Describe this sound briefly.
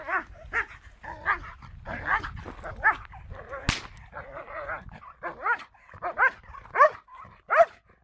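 A large dog barking hard at a helper with a bite sleeve in protection training.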